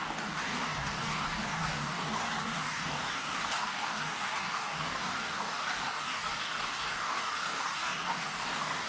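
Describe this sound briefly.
Running water, a steady rushing like a small stream.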